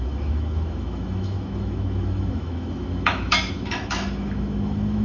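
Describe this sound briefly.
A metal fork clinking against a metal serving tray as it is set down.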